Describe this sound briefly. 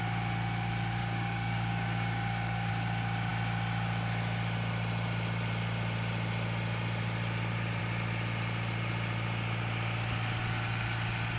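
Stationary John Deere diesel engine running loud and steady at constant speed, powering a deep-well irrigation pump.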